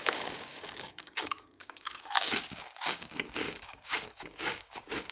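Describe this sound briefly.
A foil potato-chip bag crinkling as a hand rummages in it.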